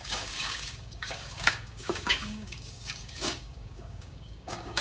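Water splashing on a wet concrete floor as a crocodile carcass is butchered, with a few sharp knocks and scrapes from a large knife cutting at the crocodile's neck.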